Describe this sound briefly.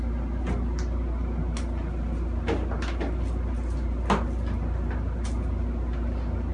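Kittens playing on a hard floor: a few sharp light knocks and clicks.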